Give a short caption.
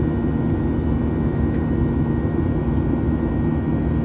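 Steady engine and airflow roar inside the cabin of a Boeing 737-800 with its CFM56-7B turbofans, with a low steady hum and a faint high whine, unchanging throughout.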